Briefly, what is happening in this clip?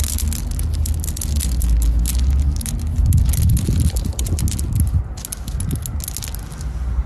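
8–16 mm quartz gravel stirred and scooped by hand.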